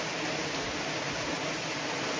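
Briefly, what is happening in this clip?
Heavy rain pouring down steadily onto a paved road and roadside vegetation, a dense continuous hiss.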